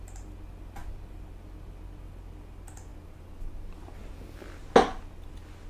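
A few light computer-mouse clicks, then one sharp, much louder click or tap about five seconds in.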